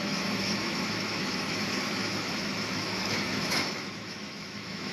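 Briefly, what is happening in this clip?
Wheeled excavator's diesel engine running under load as it digs and swings, with a few sharp knocks.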